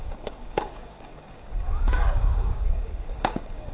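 Tennis rally on a grass court: sharp racket strikes on the ball, with a player's grunt on a shot about two seconds in, and a loud return strike about a second later.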